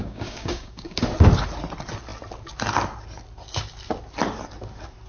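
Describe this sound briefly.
Taped cardboard shipping box being handled and pried at: scattered rustles, scrapes and taps of cardboard and packing tape.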